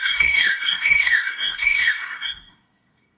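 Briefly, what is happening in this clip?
Grey francolin (teetar) calling loudly.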